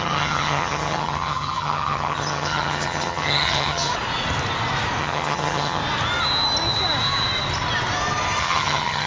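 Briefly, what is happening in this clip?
Indoor volleyball play in a large hall: the ball being hit, sneakers squeaking on the court, and a steady babble of many players' and spectators' voices.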